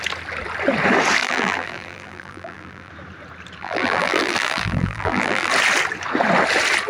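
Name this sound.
wading footsteps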